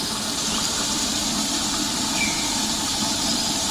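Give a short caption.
Creek water babbling over rocks into a pool, a steady hiss, with birds calling now and then.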